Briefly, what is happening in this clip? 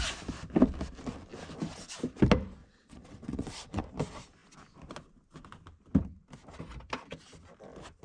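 Plastic C-pillar trim panel of a 2015+ Honda Fit being pressed and snapped back onto its body clips: an irregular series of knocks and thuds with handling rustle between them.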